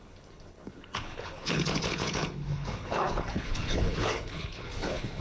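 Magazine-fed paintball marker firing a rapid string of about seven shots in under a second, about one and a half seconds in, followed by a few scattered single pops.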